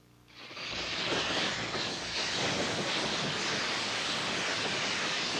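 A loud, steady rushing hiss with no pitch to it starts suddenly about half a second in and holds evenly.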